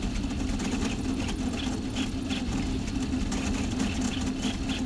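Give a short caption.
VzBot 3D printer running a print: a steady hum of its fans with the stepper motors chirping and whining in quick, irregular runs as the toolhead darts around.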